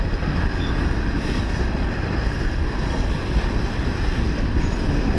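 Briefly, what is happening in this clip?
Freight train cars, boxcars and a tank car, rolling past close by with a steady rumble of steel wheels on the rails.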